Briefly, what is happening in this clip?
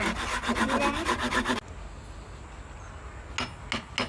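Wood carving on the trunk of a duối (Streblus asper) bonsai.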